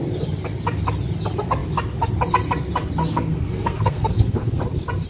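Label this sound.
chicken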